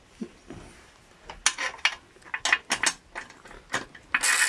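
Small metal clicks and clinks of nuts, bolts and hand tools being handled while bolts are fitted to an aluminium suspension arm. Quiet for the first second or so, then a quick irregular run of clinks with a short rattle near the end.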